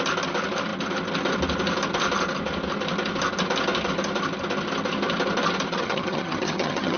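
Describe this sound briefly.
Benchtop drill press running steadily, its bit drilling the wing-screw hole through a model glider's composite fuselage and the small aluminium plate set into it. The spindle runs slower than ideal for drilling metal.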